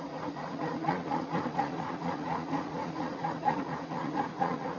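Electric flat-die feed pellet mill running while making animal-feed pellets: a steady motor hum with a rhythmic ticking clatter about four times a second as pellets are pushed out and spill down the discharge chute.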